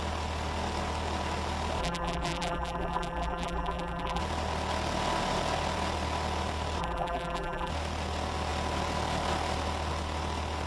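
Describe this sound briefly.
Diamond HK36 Super Dimona motor glider's piston engine and propeller running with a steady drone.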